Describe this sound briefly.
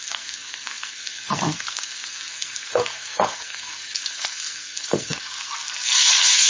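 Flour-coated boiled eggs frying in hot oil in a small karahi: a steady sizzle, with a few knocks as eggs go in and are moved about with a metal spoon.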